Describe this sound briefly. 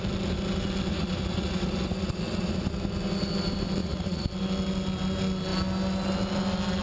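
Quadcopter's four electric motors and propellers whining steadily, heard through the onboard action camera's microphone.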